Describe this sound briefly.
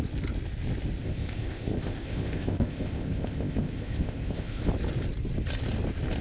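Wind buffeting the microphone of a mountain biker's camera at speed, over a steady rumble of knobby tyres rolling on loose, dusty dirt singletrack.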